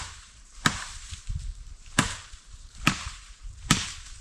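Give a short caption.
Wood being chopped by hand with a blade.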